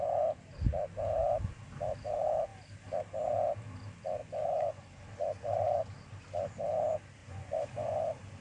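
A dove cooing over and over in even phrases, each a short note followed by a longer one, about once a second. This is the insistent, fight-ready cooing of a territorial dove.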